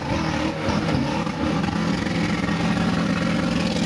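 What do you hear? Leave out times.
Suzuki Samurai off-road special's engine held at high revs under full load as the 4x4 climbs a steep dirt slope, its pitch wobbling as the wheels bite and spin. There is a rough rushing noise of tyres churning loose dirt under it.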